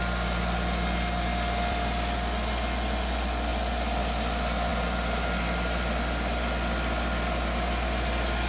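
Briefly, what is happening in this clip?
New Holland TC30 compact tractor's three-cylinder diesel engine running steadily at low speed while it pulls a loaded wooden trailer.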